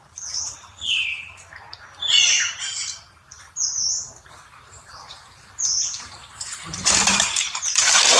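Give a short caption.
Small birds chirping now and then, with short high chirps.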